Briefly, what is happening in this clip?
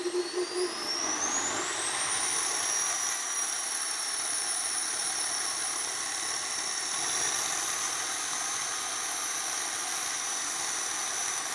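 Small homebuilt gas turbine, built on a Subaru Legacy ball-bearing turbocharger, running with a high whine that creeps slowly upward in pitch.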